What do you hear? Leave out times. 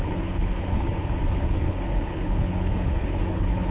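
Engines of the Great Lakes freighter Manistee running as the ship passes close by, a steady low hum.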